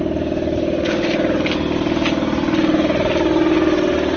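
Truck diesel engine idling steadily, with a few faint clicks over it.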